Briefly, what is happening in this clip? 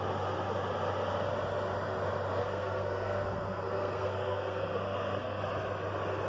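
Massey Ferguson MF 9330 self-propelled crop sprayer's diesel engine running steadily as the machine crawls over a dirt bank and loose stones.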